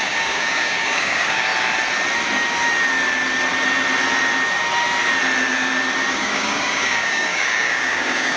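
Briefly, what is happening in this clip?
Electric rotary polisher with a foam buffing pad running at about 1800 RPM, buffing rubbing compound into a plastic headlight lens.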